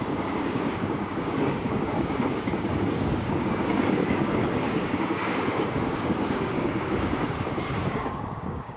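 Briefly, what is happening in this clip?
Loud, steady running noise of Indian passenger coaches rolling past close alongside on the adjacent track, heard from beside a train.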